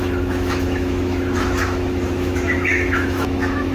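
A caged flock of young white chickens clucking and cheeping in short scattered calls, with one louder call about three seconds in. A steady low hum runs underneath.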